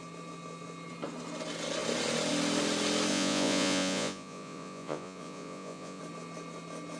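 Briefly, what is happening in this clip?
Ranew 130 zigzag sewing machine stitching free-motion embroidery at speed, in three runs.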